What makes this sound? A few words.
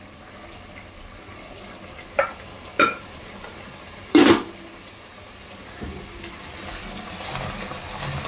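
cooking pan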